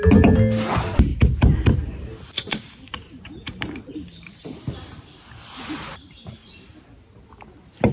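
Beer can being handled and opened: sharp clicks and taps, then a short soft hiss from the pull tab about five and a half seconds in, with faint bird chirps.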